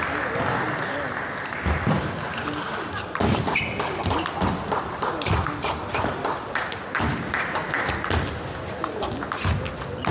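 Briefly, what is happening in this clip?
Table tennis rally.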